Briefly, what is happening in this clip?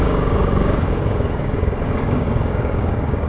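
A BMW G310 GS's single-cylinder engine runs steadily as the motorcycle rides at low speed through car traffic.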